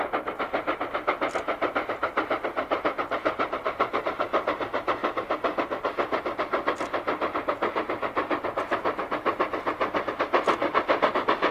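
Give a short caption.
Steam locomotive working towards the listener, its exhaust beating in a rapid, steady rhythm.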